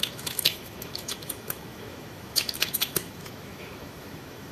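Plastic lip gloss tube being opened and its applicator wand pulled out: quick runs of small sharp clicks and scrapes, one in the first second and a half and a tighter cluster about halfway through.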